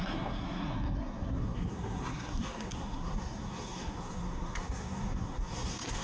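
Wind buffeting the microphone in a low, steady rumble, with a few faint light clicks or knocks.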